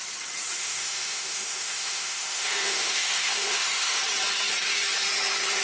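Bandsaw blade cutting lengthwise through a thick cedar board to clear the waste from a bridle joint, a faint steady hiss that grows fuller about two and a half seconds in.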